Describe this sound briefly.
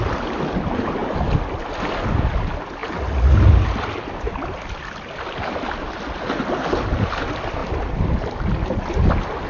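Sea wind buffeting the microphone in uneven low gusts.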